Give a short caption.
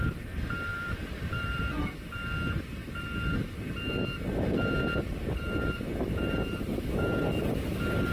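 A fire department brush truck's reversing alarm beeps at a steady, even pace as the truck backs slowly through an undercarriage washer.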